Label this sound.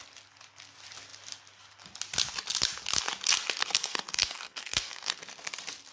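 plastic wrap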